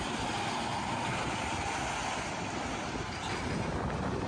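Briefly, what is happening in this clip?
Interstate highway traffic passing at speed.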